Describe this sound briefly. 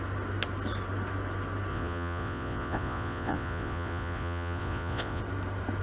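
Lutino cockatiel pecking and cracking seed in a ceramic dish.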